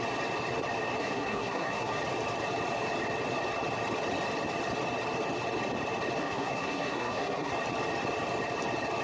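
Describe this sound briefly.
Fishing boat's engine running steadily while the boat is under way, an even drone with a few constant high whining tones and no change in pace.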